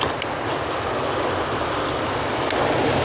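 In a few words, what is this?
ocean waves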